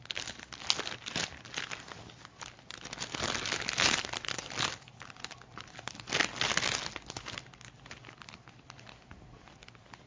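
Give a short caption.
Clear plastic packaging bags crinkling and rustling as they are squeezed and handled, in irregular bursts.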